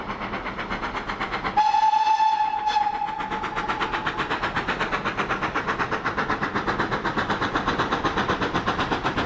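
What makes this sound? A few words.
steam locomotive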